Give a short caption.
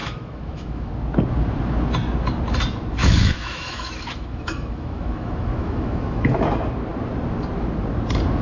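Brake parts and tools being handled: a few sharp metal clanks and knocks.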